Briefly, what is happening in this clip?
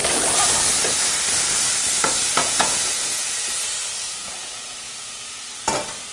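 Frozen blueberries sizzling in a hot saucepan of shallots and garlic in olive oil.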